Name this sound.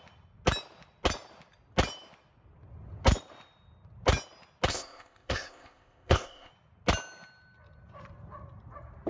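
pistol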